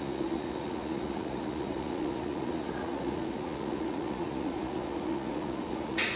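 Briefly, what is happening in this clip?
Steady machine hum with one constant low tone, from laboratory equipment running.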